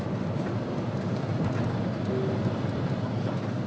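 Steady road and engine noise of a moving car heard from inside the cabin, strongest in the low range. A short, faint steady tone sounds about two seconds in.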